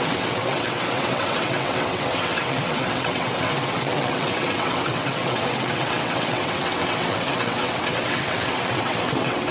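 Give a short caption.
Brush-roller taro peeling and washing machine running.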